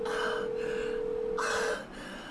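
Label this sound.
breathing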